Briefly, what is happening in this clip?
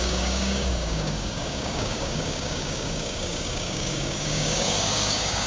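A van's engine running close by.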